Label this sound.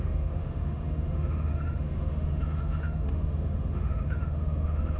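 bulbul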